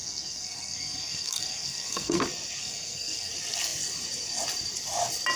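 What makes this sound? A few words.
stirring pot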